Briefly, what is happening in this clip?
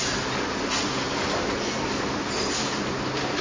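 Pen of weaned piglets.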